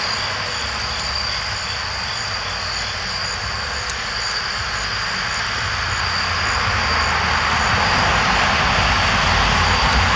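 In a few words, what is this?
cricket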